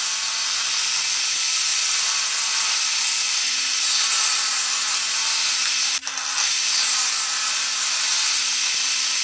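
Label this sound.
power tools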